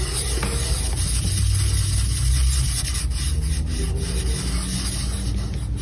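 A pen scratching on paper, filling in a box on a paper savings-challenge tracker, over a low steady hum.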